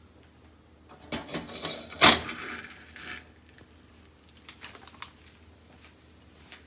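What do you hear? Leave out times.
A saucepan and a frozen ramen block handled on a gas hob: scattered knocks and scrapes.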